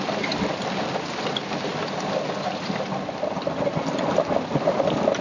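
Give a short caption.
Hail shower pelting down: a steady loud hiss of falling hail, peppered with many small sharp ticks of hailstones striking.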